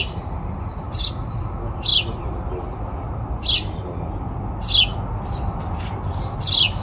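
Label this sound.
bird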